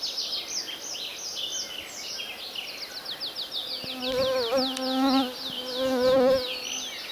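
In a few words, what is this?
insect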